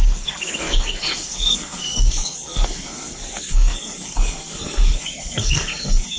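Footsteps of a person walking on dry ground, a low thump about one and a half times a second, with faint short high chirps in the background.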